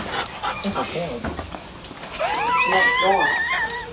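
Dog whining in high, wavering tones through the second half, after a couple of seconds of scattered soft knocks and rustles.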